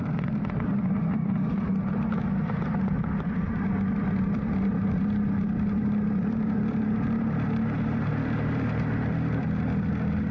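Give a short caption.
Motor vehicle under way on the road: a steady, loud engine hum and road noise whose pitch drifts slightly.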